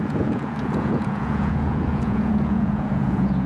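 Steady low hum of a motor vehicle's engine running, with wind rumbling on the microphone.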